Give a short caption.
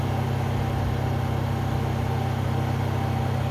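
Kubota 479cc two-cylinder diesel engine of an MQ Whisperweld SDW-225SS welding generator running steadily at a constant speed.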